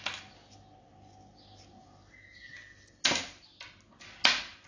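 Handling noise from earphones, their cable and a plastic case: a few sharp clicks and knocks, two quick ones at the start and two louder ones about three and four and a half seconds in, each trailing off briefly.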